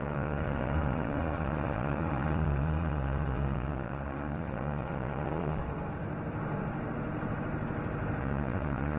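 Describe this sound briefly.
Detroit Diesel Series 50 8.5-litre four-cylinder diesel in a New Flyer D40LF transit bus, heard close up running under way through its Allison five-speed automatic, pulling and easing off.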